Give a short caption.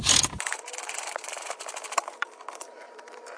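Hand ratchet with a 9 mm socket clicking in quick runs as it backs out the speaker grille's screws.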